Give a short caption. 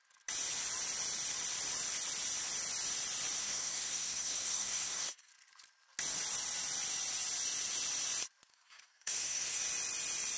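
Small benchtop metal lathe running with a steady, hissing whir while facing a brass workpiece; the sound cuts off abruptly several times and resumes.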